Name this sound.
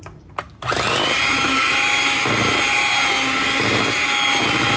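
hand mixer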